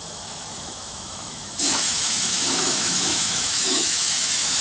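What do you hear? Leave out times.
Gravity-feed compressed-air paint spray gun hissing as the trigger is pulled.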